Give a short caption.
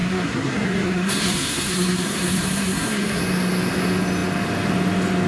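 London Overground Class 317 electric multiple unit pulling away from a platform over a steady low hum.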